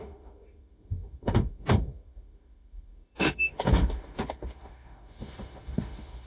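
Several sharp knocks and clunks, the loudest about three and a half seconds in, with a brief squeak just before it and lighter knocks and rustling after.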